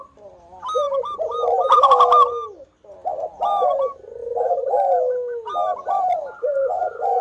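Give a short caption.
Zebra dove (perkutut) singing loudly.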